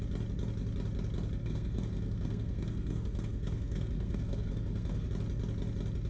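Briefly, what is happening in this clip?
1994 Harley-Davidson Road King's 80-cubic-inch Evolution V-twin, breathing through a CV40 carburettor and a Screamin' Eagle 2-into-1 exhaust, running steadily and loudly. This is the bike's sound with its carburettor fault, which the owner says makes it stumble and miss on light throttle.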